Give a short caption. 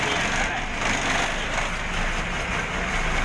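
Engine of a large vehicle running at low speed, heard from inside its cab, under a steady rushing noise.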